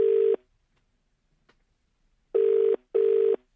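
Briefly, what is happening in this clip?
British telephone ringing tone heard over the studio phone line.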